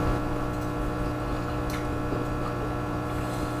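Steady low electrical mains hum, with one faint click about two seconds in.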